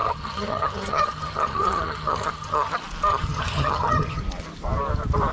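Geese honking over and over, short calls following each other about three a second.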